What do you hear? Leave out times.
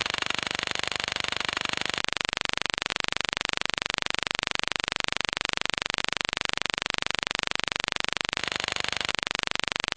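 Steady, even hiss with no other events in it.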